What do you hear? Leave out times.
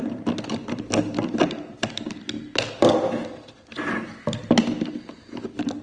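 A hand screwdriver turning out the screws of a plastic washing-machine drain pump housing: irregular clicks, scrapes and taps of the screwdriver and plastic parts.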